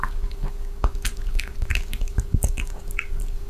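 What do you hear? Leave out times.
Close-microphone mouth sounds: a quick run of wet mouth clicks with soft, unintelligible whispering.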